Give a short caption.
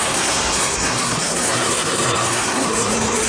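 Steady hiss of a gas welding torch flame.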